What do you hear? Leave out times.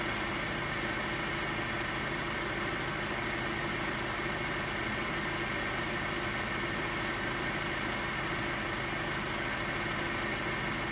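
Steady mechanical hum of an idling engine, holding an even level throughout with a slow regular pulse underneath.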